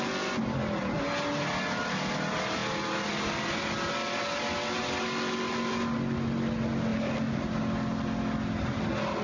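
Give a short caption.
Race car's V8 engine heard from inside the stripped cockpit under hard acceleration. Its pitch climbs.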